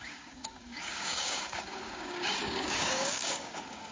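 Traxxas Maxx RC monster truck with a brushless motor on a 4S LiPo running past on a wet road: a building hiss of tyres on wet tarmac with a short rising motor whine, loudest about two and a half seconds in, then fading away.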